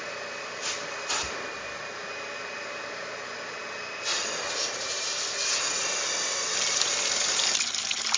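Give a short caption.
Upholstery hot-water extraction wand working a fabric sofa cushion: the vacuum draws steadily with a thin whine while the spray hiss cuts in and out with each stroke.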